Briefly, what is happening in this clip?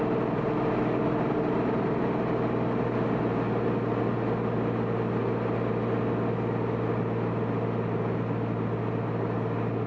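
Steady in-cabin drone of a Cessna Corvalis 400's turbocharged six-cylinder engine and propeller in cruise flight.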